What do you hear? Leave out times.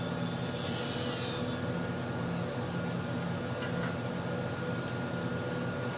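Table saw running steadily with a constant hum.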